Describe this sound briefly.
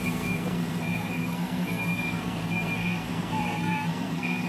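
Hidromek 102B backhoe loader's diesel engine working, its pitch stepping up and down with the throttle.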